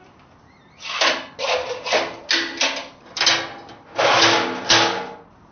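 Stainless steel smokeless fire pit being handled and fitted onto its metal stand: a string of about eight metal clanks and scrapes, some leaving a short metallic ring. The loudest comes about four and a half seconds in.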